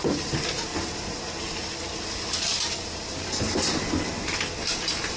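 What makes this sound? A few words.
play equipment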